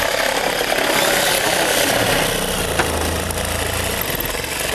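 Cordless reciprocating saw running steadily as its blade cuts through an old wooden fence rail.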